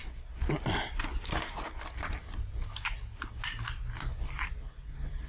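Scattered small clicks, taps and crinkly rustles of hands and a tool handling the opened tablet's board and flex cables on a work mat, over a low steady hum.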